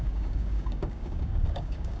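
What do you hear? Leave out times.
Mercedes-Maybach G 650 Landaulet's V12 engine driving on a dirt track, heard as a heavy low rumble of engine, tyres and wind with scattered ticks of grit and stones.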